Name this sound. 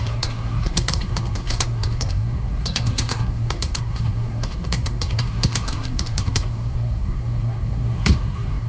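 keyboard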